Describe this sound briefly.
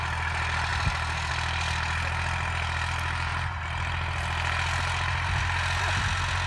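A steady low mechanical drone under an even hiss, with a few faint knocks.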